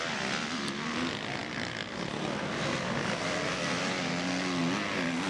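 A pack of motocross bikes racing round a dirt track, their engines blending into a dense, continuous noise, with one or two bikes audibly revving up and down in the last couple of seconds.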